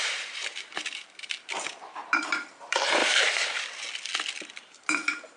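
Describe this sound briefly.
Brown sugar poured from a plastic container into glass jars of pitted plums, a grainy hiss in three pours. Each pour is preceded by a short glassy clink as the container touches the jar.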